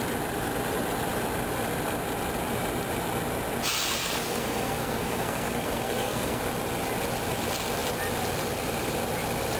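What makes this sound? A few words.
engine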